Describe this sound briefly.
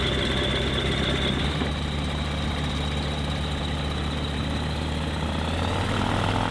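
Small propeller aeroplane's piston engine running steadily, a low drone with a thin high whine above it.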